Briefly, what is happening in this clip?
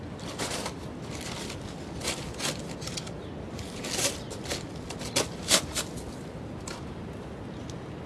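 Paper sacks of concrete mix being handled outdoors.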